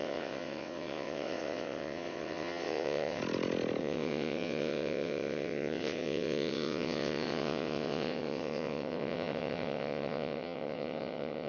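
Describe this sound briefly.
McCulloch Pro Mac 610 two-stroke chainsaw engine running at high revs.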